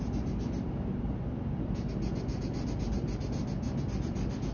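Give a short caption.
Felt-tip marker rubbing on paper in quick back-and-forth colouring strokes, filling in a band of colour.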